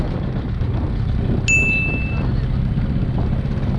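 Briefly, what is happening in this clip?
Bajaj Chetak scooter engine running steadily while riding, with a low rumble of wind and road noise.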